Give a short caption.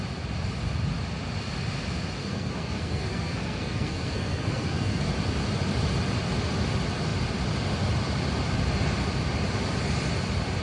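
Heavy surf breaking against sea cliffs and rocks: a steady rush of noise with a strong low rumble.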